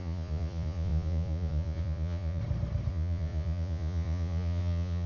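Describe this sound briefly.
Harley-Davidson V-twin motorcycle engine running steadily at low speed, a fast low pulsing rumble.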